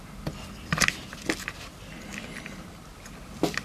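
A few light clicks and taps from a metal lens adapter being handled in the fingers, spaced irregularly, the sharpest about a second in.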